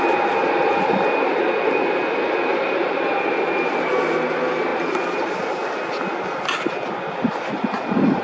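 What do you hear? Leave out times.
Heavy construction machinery running steadily, a mechanical drone carrying a thin whine that slowly rises and falls.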